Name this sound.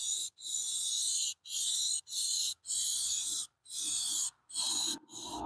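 spray paint can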